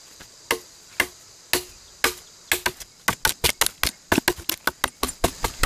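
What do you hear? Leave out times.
Machete blade chopping and shaving into a green bamboo stalk.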